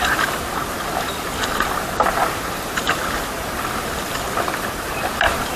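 Raft paddles dipping and pulling through calm river water, a few scattered splashes. About five and a half seconds in, a single sharp knock, the loudest sound.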